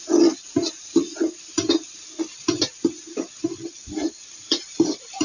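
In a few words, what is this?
stirring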